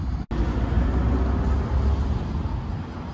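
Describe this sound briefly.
Steady city traffic: vehicles running on the road and the elevated expressway.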